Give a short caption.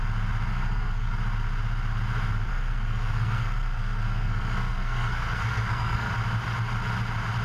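Luscombe light aircraft's piston engine and propeller running steadily in cruise flight, with wind rushing over the externally mounted microphone.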